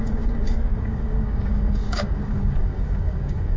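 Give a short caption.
Low, steady engine and road rumble heard inside a moving van, with a few faint clicks.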